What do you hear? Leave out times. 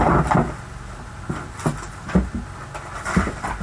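Products and packaging being rummaged through and handled: a few short knocks and rustles.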